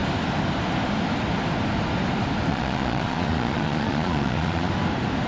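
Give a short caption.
Aquarama Stargate S10 rollover car wash machine running: a loud, steady rushing noise that does not change.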